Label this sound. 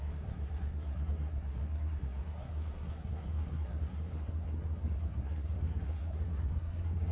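engine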